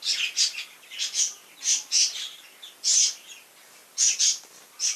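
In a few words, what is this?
bird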